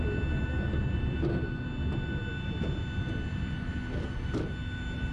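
Steady low rumble with a high, even whine from jet aircraft on the apron, beside a Boeing 737 MAX 8. Footsteps clank on the metal airstair treads four or five times.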